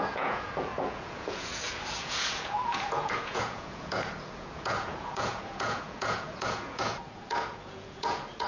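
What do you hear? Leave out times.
Small metal punch struck with a mallet, cutting and puncturing dried cow hide laid on a wooden block.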